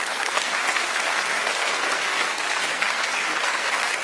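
Theatre audience applauding steadily, a dense patter of many hands clapping, with some laughter.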